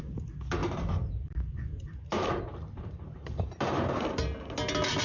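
Large glass jars of tomatoes being set down and shifted on a metal tray, knocking and clinking four times, the last with a brief ring.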